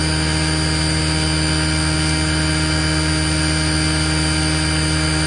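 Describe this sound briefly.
Steady electrical hum: a low buzz with many evenly spaced overtones, unchanging in pitch and level.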